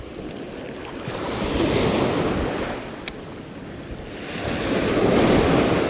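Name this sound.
surf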